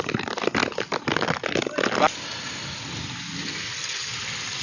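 Heavy rain: close, irregular crackling and tapping for about two seconds, then a steady rain hiss.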